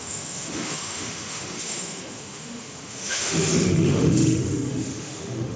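Balls rolling along the steel tube tracks of a large rolling-ball kinetic sculpture, a rumble that swells louder about three and a half seconds in and eases off near the end.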